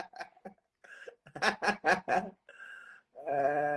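A man laughing hard: two runs of rapid 'ha-ha' pulses, about four or five a second, with a gap between them. About three seconds in they give way to one long drawn-out voiced cry that slowly falls in pitch.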